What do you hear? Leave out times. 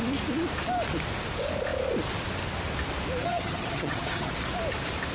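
Siamese fireback pheasants calling softly: a string of short, low arching notes, some single and some longer and wavering.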